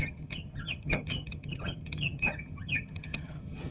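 Felt-tip marker writing on a glass lightboard: a quick series of short, high squeaks and taps as each letter is stroked, thinning out near the end.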